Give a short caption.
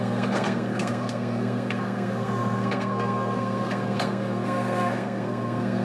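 Sumitomo SH210 hydraulic excavator's diesel engine running steadily under load with a thin steady whine, and scattered knocks and clanks as the bucket digs soil and loads a dump truck.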